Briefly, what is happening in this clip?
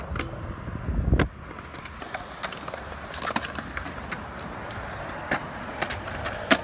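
Skateboard wheels rolling on concrete.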